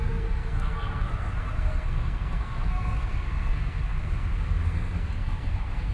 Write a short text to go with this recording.
walking, Aircraft flying through, Environmental sounds, birds sound, Binaural recordings, Zoom H4n+ Soundman OKM II + Rode NT4